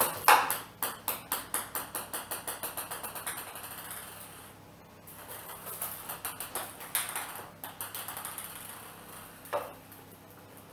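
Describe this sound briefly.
A small white plastic ball bouncing and skittering over a tiled floor as kittens bat it, heard as runs of quick light taps.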